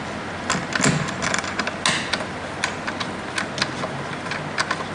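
Scattered small clicks and taps of hands handling a Sony NEX-FS100 camcorder while fitting its top handle, the sharpest click about two seconds in.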